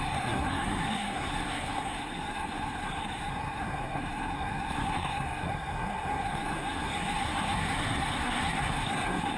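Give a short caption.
Wind rushing over the microphone of a camera carried in paraglider flight, steady and slowly swelling and easing.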